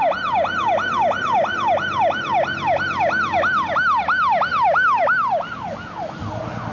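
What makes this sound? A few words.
siren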